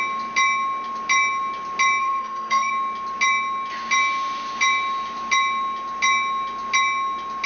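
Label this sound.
train bell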